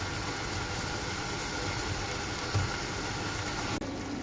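Chicken keema and potato curry sizzling steadily in a saucepan over the heat, a little quieter near the end.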